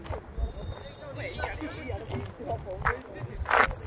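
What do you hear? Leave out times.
Open-air cricket ground sound: players' distant shouts and calls, with scattered short knocks and clicks and running footsteps.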